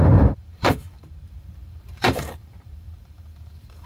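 A steady noise cuts off about half a second in. Then come two short, sharp knocks about a second and a half apart, over a faint low hum.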